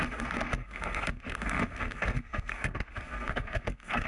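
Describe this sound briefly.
Windsurf board planing fast over chop: a constant rush of wind on the board-mounted microphone, broken by rapid slaps and knocks of the board hitting the waves.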